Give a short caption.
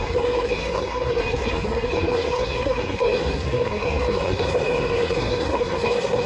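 Empty railway tank cars of a long oil train rolling past close by: a steady rumble of steel wheels on the rails, with a continuous high whine of wheels squealing over it.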